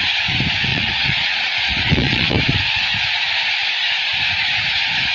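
A huge flock of corellas (white cockatoos) squawking loudly overhead, a dense, steady mass of high-pitched calls with no single voice standing out.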